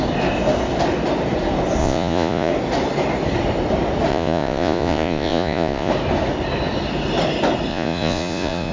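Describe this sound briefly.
An R142 subway train running along the station platform.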